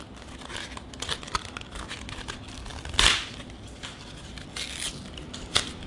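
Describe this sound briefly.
Cardboard-and-plastic blister packaging being torn open by hand, with irregular crackling and tearing.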